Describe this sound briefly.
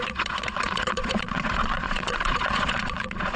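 Heavy rain and tyres hissing on a wet road over the steady running of a motor scooter's engine.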